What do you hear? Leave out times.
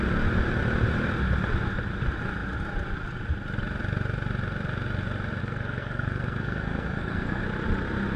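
Indoor rental go-kart's petrol engine running under throttle, recorded onboard, its low note rising and falling as the kart laps the corners with other karts running close by.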